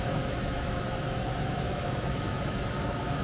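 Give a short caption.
2006 PROTH PSPGP 1522 AHR CNC gantry surface grinder running, a steady machine hum with several steady tones over a broad hiss as the wheel grinds a plate under flowing coolant.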